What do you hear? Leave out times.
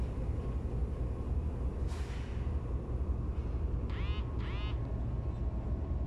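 GEU diesel-electric locomotive engine running with a steady low rumble.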